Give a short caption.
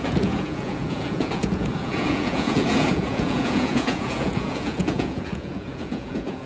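Running noise of a passenger train heard from inside the carriage: a steady rumble of wheels on rail at speed, with a few sharp clicks at irregular intervals.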